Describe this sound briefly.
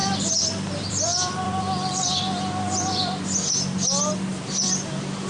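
Small birds chirping in quick short high notes, again and again, over a steady low hum. Several fainter rising and wavering calls come and go in between.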